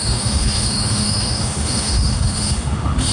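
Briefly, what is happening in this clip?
Crickets chirring steadily in a high, continuous band over an uneven low rumble.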